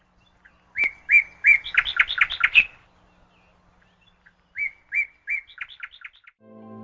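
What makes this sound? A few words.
bird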